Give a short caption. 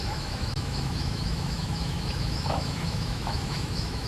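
Insects chirping in a fast, even pulse over a low steady rumble of outdoor background noise.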